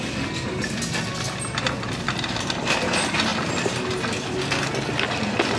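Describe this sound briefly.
A loaded shopping cart being pushed along: its plastic basket, metal frame and the ceramic pieces inside rattle with many small clicks.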